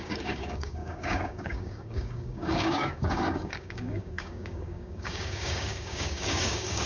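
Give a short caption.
Scattered footsteps and knocks of handled household things, among them a plastic jug and basin.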